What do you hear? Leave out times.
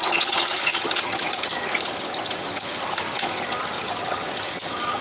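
Moong dal vada batter deep-frying in hot oil in a kadai.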